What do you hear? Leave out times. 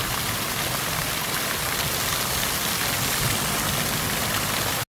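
Steady rush of falling, splashing fountain water.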